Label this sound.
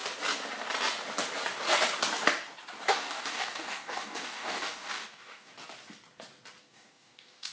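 balloon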